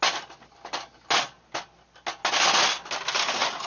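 Hard plastic paper tray of a laser printer being handled: a series of sharp plastic clicks and knocks, then about a second and a half of scraping as it slides along its rails.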